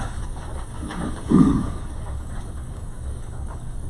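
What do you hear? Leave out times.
Steady low room hum while papers are handled close to the desk microphones.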